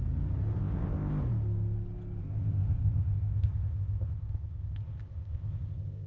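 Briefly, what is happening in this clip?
Mercedes-AMG G63's 4.0-litre twin-turbo V8 pulling under acceleration, its revs climbing.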